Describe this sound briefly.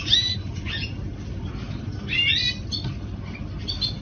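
Parisian frill canaries chirping and calling in many short, separate notes, some sliding down in pitch, over a steady low background hum.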